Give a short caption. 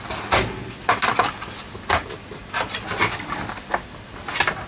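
Irregular clicks and knocks of a graphics card being handled, pulled from one expansion slot of a bare motherboard and pushed into another.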